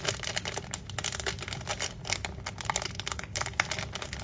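Snack packet crinkling as it is opened and handled: a dense run of irregular crackles.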